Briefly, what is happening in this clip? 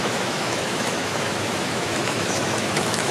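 Steady rushing of water in a forest nature soundtrack, an even hiss, with faint short high bird chirps now and then.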